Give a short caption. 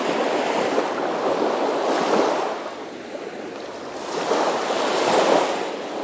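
Sea waves breaking and washing up a sandy beach.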